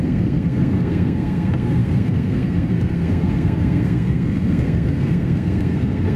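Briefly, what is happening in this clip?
Steady cabin noise inside a Boeing 787-8 airliner descending toward landing: an even rush of airflow and engine noise, with a faint thin tone that comes and goes.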